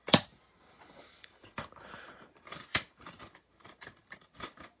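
Plastic Blu-ray case being handled, with a sharp plastic click about a third of a second in and another about three seconds in, and lighter clicks and rustling between.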